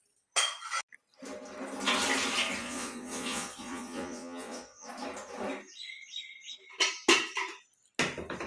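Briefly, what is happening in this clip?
A steel vessel knocks.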